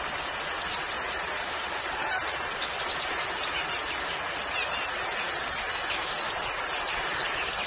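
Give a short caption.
Steady high-pitched insect chorus, swelling and easing slightly.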